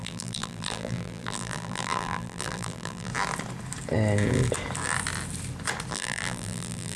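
White card packaging being pried open and handled: paper and card rustling and crinkling, with many quick scrapes and small clicks and a brief tearing sound.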